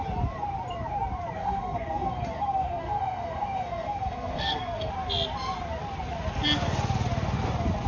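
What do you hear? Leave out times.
Police vehicle siren on a fast yelp.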